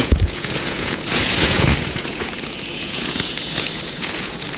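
Large foil balloon crinkling and crackling as it is handled and squeezed at the neck to suck out its helium, loudest in the first two seconds, then softer.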